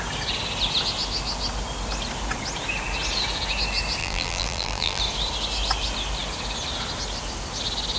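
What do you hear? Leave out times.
Wild birds singing and calling: many short, high chirps and quick trills, overlapping one after another, over a faint low rumble.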